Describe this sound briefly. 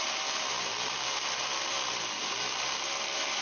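Electric drill with a 14 mm bit boring into a plastered wall.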